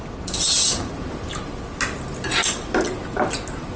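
Metal fork clinking and scraping against food and a glass baking dish while a hamburger steak is cut. There is a short hiss about half a second in, then a handful of sharp clicks in the second half.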